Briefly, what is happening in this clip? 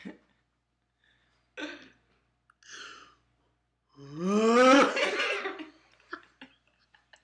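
A young man laughing and making wordless vocal noises.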